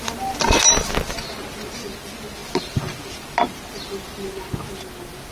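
A brief rustle, then two sharp metallic clicks just under a second apart, as a tool is handled against the brake disc and wheel hub.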